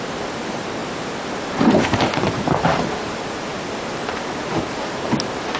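Cats scrambling and scuffling on fabric sofa cushions in play: a short burst of rustling about two seconds in, then a couple of faint clicks near the end, over a steady hiss.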